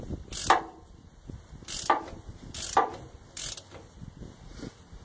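Hand ratchet wrench clicking rapidly as it winds out the caging bolt of a spring-brake chamber to release the parking brake, with a few louder sharp clacks about a second apart.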